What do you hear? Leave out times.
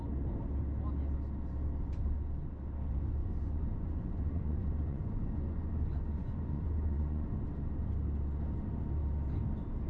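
Passenger train running, heard from inside the cabin: a steady low rumble of the wheels and running gear, with a faint steady tone and a few sharp clicks.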